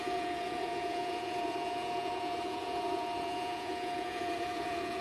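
Electric blender running steadily, its motor holding one constant pitch as it liquefies boiled tomatoes into a smooth purée.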